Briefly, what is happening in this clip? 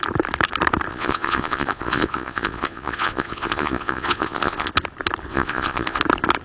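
Rain, with drops striking close to the microphone as a dense, irregular run of taps and crackles.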